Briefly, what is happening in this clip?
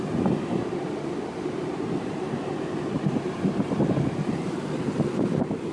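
Harbour-side ambience at a ferry quay: a steady low rumble of traffic and moored ships.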